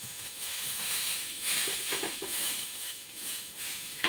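Butter sizzling as it melts and foams in a hot pan while a spatula spreads it around, with a sharp tap against the pan about four seconds in.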